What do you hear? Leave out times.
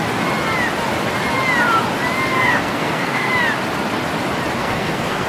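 Ocean surf breaking on a beach: a steady, continuous rush of waves.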